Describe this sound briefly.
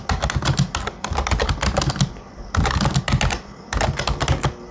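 Typing on a computer keyboard.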